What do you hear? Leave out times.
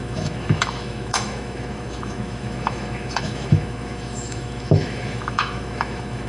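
Scattered sharp clicks and taps of hands handling and lining up a round threaded-collar wiring connector while mating it to its partner, over a faint steady hum.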